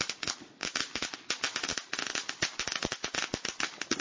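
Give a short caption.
Ground fireworks going off.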